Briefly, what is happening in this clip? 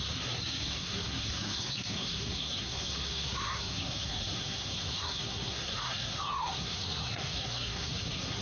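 Outdoor street ambience.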